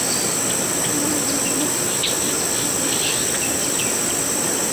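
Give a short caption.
A steady, high-pitched insect chorus of trilling or buzzing. Its pitch and loudness change abruptly a few times.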